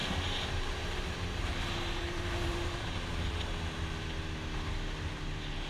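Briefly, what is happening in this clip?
Honda CB650's inline-four engine pulling the motorcycle at highway speed.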